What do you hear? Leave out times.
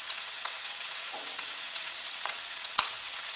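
Three thin slices of bacon sizzling in a frying pan: a steady high hiss with scattered sharp pops and crackles of spitting fat.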